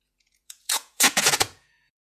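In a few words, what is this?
adhesive tape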